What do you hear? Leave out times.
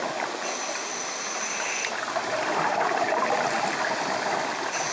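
Scuba diver breathing through a regulator underwater.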